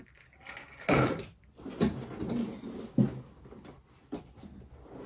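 Plastic action figures and toy-ring pieces being handled and set down. There is one sharp knock about a second in, the loudest, then several lighter knocks.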